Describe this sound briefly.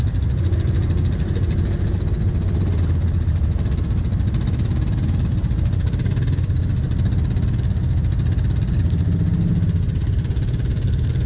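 Quad (ATV) engine running steadily at low throttle while crawling along a rutted mud trail.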